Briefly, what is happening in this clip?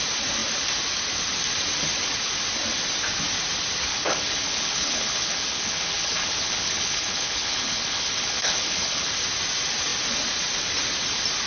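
Wood fire burning in an open stone fireplace.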